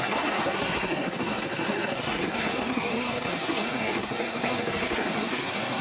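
Helicopter in flight, its rotor beating in a fast, steady chop.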